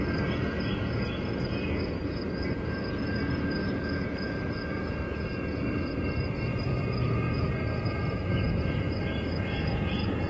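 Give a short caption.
Outdoor ambience at a railway platform: a low, steady rumble with a fast, even, high-pitched chirping throughout and a few faint higher chirps now and then.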